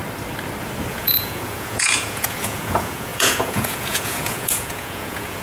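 Canon PowerShot G12 compact camera taking test shots: a short high beep about a second in as focus locks, then the shutter sound a beat later, followed by another shutter-like click and a sharp button click near the end.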